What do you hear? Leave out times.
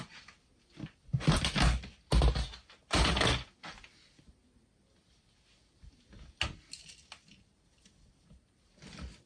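Plastic storage boxes handled and set down.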